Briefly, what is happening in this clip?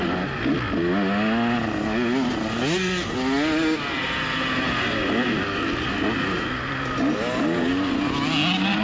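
Two-stroke motocross bike engine ridden hard on a dirt track, its pitch repeatedly rising under throttle and falling back as the rider shifts and closes the throttle for corners. Heard close up from a helmet camera.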